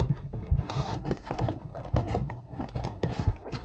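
Cardboard and plastic headphone packaging being handled: rustling and crinkling with a quick, irregular run of small clicks and taps as the contents come out of the box's plastic tray.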